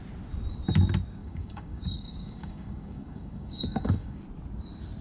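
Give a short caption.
Knocks and thumps of tackle being handled on the floor of an inflatable boat, about six of them.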